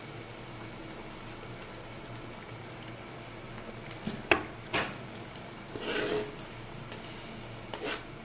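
Spiced tomato-onion masala simmering and sizzling in a metal pot, then a slotted metal spatula knocks twice against the pot a little past halfway and scrapes through the masala as it is stirred, with a few more knocks and scrapes near the end.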